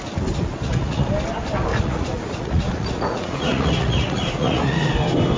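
Birds calling over steady background noise, with a quick run of repeated high chirps in the second half.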